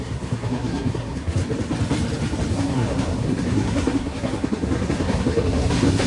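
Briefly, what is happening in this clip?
Express passenger train running along the track, heard at an open coach door.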